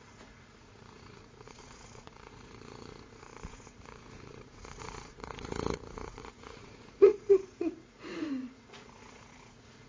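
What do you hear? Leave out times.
Domestic cat purring close to the microphone, with a brushing noise as it pushes its face against the camera.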